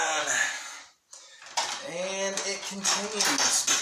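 Clinking and rattling of a fluorescent ceiling light fixture's metal housing being handled, over a man's wordless voice. Everything cuts out briefly about a second in.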